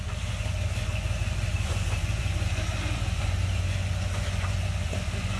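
Early Ford Bronco's engine running at low, steady revs, a deep even pulsing that grows a little louder about halfway through.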